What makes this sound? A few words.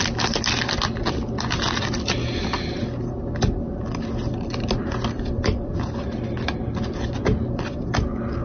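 card pack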